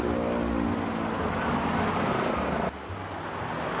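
Road traffic on a busy street, with a large bus's engine running close by. About three seconds in the sound cuts abruptly to quieter traffic.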